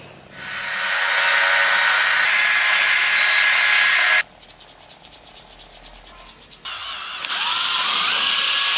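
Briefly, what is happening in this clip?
Electric belt-and-disc sander running with a flat workpiece pressed against its sanding disc.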